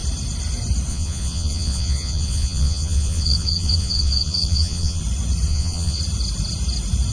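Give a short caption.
Insects chirping outdoors.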